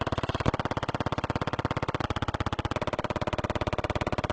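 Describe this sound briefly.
Rapid automatic gunfire from a succession of different guns, handguns with extended magazines and AR-style rifles, fired in long strings of shots.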